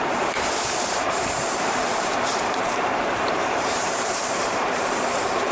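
A sheet of paper being rubbed and pressed flat by hands to crease a fold, with soft swishes of palms sliding over the paper and a single light tick about half a second in.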